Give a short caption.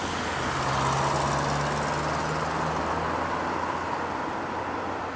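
Road traffic: cars passing one after another, their tyre noise and engine hum swelling and fading several times, with the engine pitch sliding up and down as each goes by.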